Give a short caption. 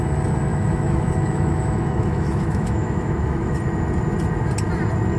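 Cabin noise of a Boeing 737-800 taxiing: the steady low rumble of its CFM56 engines at taxi power, heard from inside the cabin.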